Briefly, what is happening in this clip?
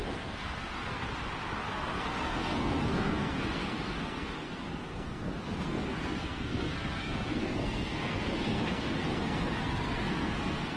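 Small surf breaking and washing up over a rocky beach shelf in a steady hiss of foam that swells and ebbs with each wave, with wind buffeting the microphone.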